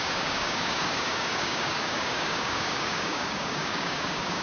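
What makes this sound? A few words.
stream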